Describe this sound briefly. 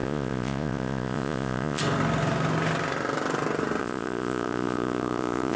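An engine running steadily at an even pitch.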